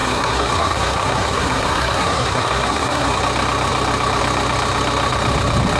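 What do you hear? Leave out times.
Vehicle engines idling steadily.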